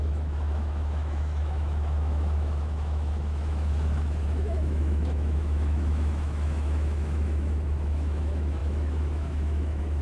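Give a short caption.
Passenger lake boat under way: a steady low engine hum with water rushing and splashing along the hull.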